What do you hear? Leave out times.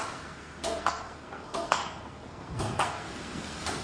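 Badminton racket striking a shuttlecock over and over in a steady solo rally against a wall.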